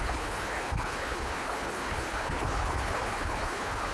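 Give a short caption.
Steady hiss of wind and light rain on the microphone, with a few low thumps as gusts buffet it.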